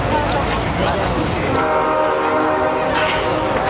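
A horn sounds a long, steady chord of several notes starting about two seconds in, over a low rumble and crowd chatter.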